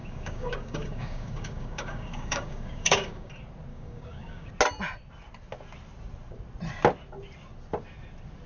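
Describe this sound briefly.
Irregular sharp metallic clinks and taps of a wrench and steel air-line fittings as a replacement air dryer is fitted under a truck chassis, over a steady low background noise.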